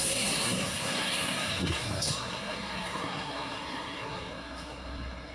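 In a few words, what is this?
truck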